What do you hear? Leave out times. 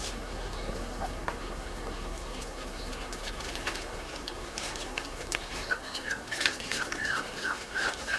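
Finnish Lapphund puppy whimpering.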